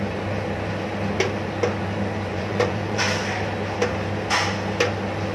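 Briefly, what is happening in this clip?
Water drops falling from a wet face into a stainless steel sink, making faint, irregular sharp ticks, about ten of them, over a steady low hum.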